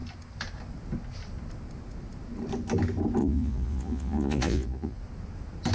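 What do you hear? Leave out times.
Hand ratchet clicking in short, irregular runs as the sway bar bolts are tightened down, with a few sharper metallic knocks of the tool on the steel.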